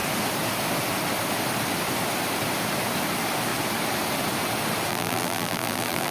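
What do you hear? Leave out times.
Water pouring over the steps of a low concrete weir in a stream: a steady, even rush of falling water.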